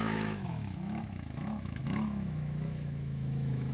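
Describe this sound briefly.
ATV engine revving hard as it ploughs through a deep mud puddle, water and mud spraying.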